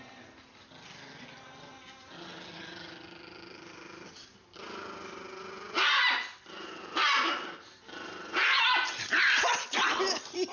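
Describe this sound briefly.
Chihuahua growling protectively over a T-bone steak bone he is chewing.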